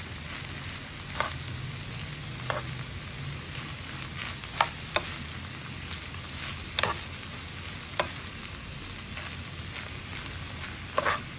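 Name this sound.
frying food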